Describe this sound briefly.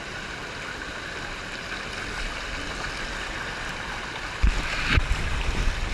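Shallow river water flowing steadily over rocks.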